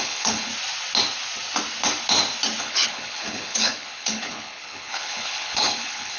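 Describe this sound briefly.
Metal spatula scraping and knocking against a metal kadhai in irregular clicks while grated beetroot sizzles steadily in ghee. The beetroot is being sautéed until its water cooks off.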